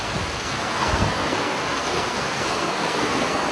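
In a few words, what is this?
ocean waves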